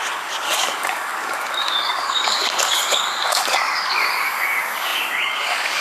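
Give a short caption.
Boxer dog biting and chewing a whole cucumber: a run of crisp crunches.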